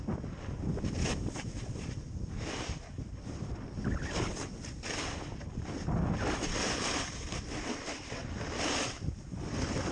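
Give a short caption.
Wind buffeting the microphone during a fast downhill run on snow, with the hiss and scrape of edges on the snow coming in repeated surges as the rider turns.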